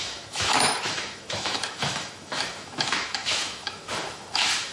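Long screw driven by hand with a screwdriver through a hose faucet handle and lug nut into hard old barn wood, into a pilot hole. Each twist gives a short, faint scrape, about two a second, the loudest about a second in.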